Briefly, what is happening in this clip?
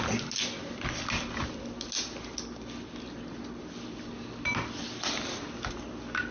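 Snow crab legs being snapped and picked apart by hand, the shells cracking in sharp, irregular clicks, with a fork clicking against the shell and tray.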